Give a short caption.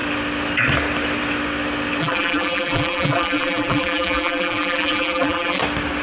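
Sparse, irregular sharp clicks and taps, about eight of them.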